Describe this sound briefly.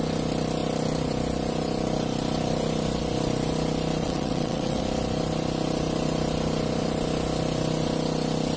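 Outrigger fishing boat's engine running steadily at low speed, an even drone with no change in pitch or level.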